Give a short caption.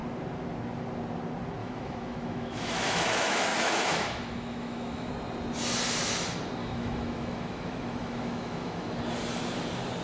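Railway electric locomotive humming steadily at a station, with a low tone pulsing slowly on and off.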